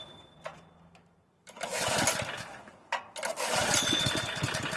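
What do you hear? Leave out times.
Honda GX160 single-cylinder engine driving an air compressor on propane. It stumbles in a few short spurts.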